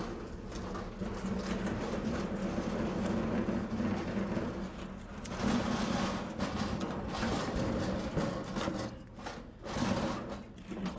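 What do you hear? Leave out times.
Scrap metal pieces being handled and tossed onto a truck.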